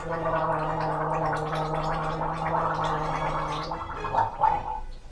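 A woman gargling, a rattling voiced gargle held on one pitch for about four seconds, then a couple of short gurgles near the end.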